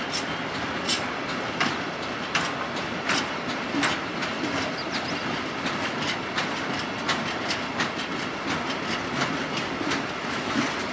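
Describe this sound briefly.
Freight train of empty stake flat wagons rolling past, wheels clicking in a steady clickety-clack over the rail joints with a continuous rumble and rattle.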